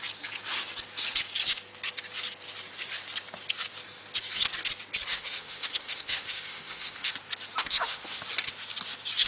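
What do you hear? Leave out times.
Three-week-old puppies squeaking and whimpering in short, high, irregular cries as they move about together, with a steady low hum underneath.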